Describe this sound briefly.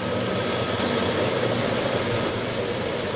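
1988 McDonnell Douglas 369E (MD 500E) helicopter running on the ground with its rotors turning. Its Allison 250 turboshaft gives a steady high whine over the rotor and exhaust noise.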